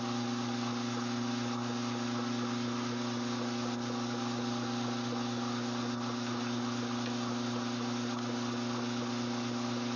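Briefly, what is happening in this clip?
Strauch Mad Batt'r electric drum carder running steadily at about half its top speed, its motor and drums giving an even hum of several held tones.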